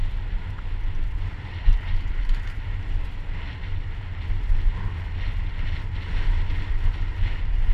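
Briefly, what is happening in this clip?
Downhill mountain bike running fast over a rough dirt trail, heard from a handlebar-mounted action camera: steady wind buffeting on the microphone with tyre rumble and rattling from the bike.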